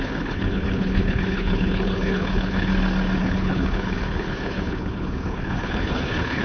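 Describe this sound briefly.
An engine idling steadily, a constant hum with no change in speed.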